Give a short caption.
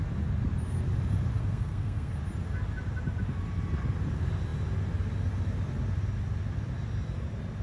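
Caterpillar wheeled excavator's diesel engine running while the machine digs and swings its boom.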